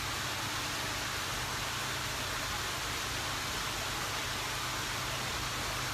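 Steady hiss with a low, even hum underneath, the running water and pumps of an indoor koi house's filtration.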